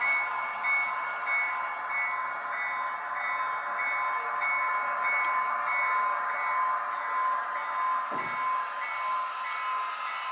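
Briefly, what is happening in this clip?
Sound of an H0 model diesel locomotive.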